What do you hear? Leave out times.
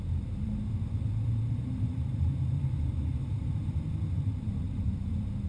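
Car engine running low and steady as the car drives slowly, picked up close from the hood, its pitch rising and falling a little with the throttle.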